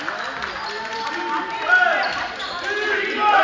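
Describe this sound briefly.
Live basketball game in a sports hall: a basketball bouncing on the court amid loud, continuous shouting from many voices, fans and players.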